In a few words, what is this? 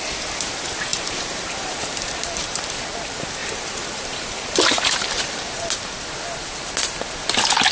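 water splashing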